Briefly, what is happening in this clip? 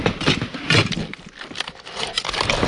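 Aluminium foil crinkling and a metal muffler-mounted cooking pot knocking as a foil-wrapped meal is handled in it.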